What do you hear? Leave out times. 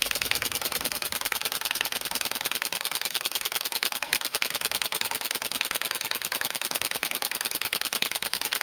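Planet Eclipse Etha paintball marker firing long rapid strings of shots.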